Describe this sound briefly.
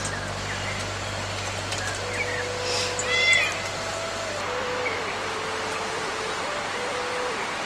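Oil sizzling steadily as athirasam fry in an iron kadai, with a few short bird chirps now and then.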